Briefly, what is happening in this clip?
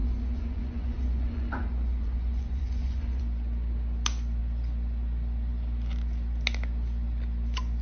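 Small carving knife cutting fine chips from a wooden carving blank.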